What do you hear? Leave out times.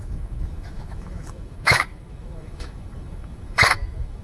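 Three sharp, loud airsoft gun shots, each a brief crack.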